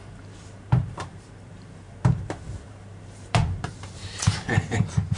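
Three sharp knocks, evenly spaced about a second and a quarter apart, over a steady low hum; near the end comes a quick run of short, softer sounds.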